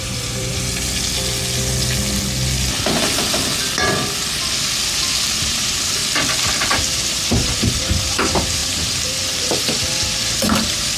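Battered chicken pieces deep-frying in hot oil, a steady sizzle. Several sharp clicks come over it, the loudest about four seconds in.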